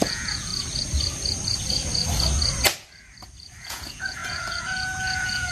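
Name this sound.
rooster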